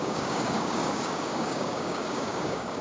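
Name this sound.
ocean waves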